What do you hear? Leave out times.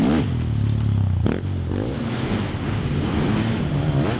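Motorcycle engines of several sidecarcross outfits racing at once, overlapping and revving, their pitch repeatedly rising and falling.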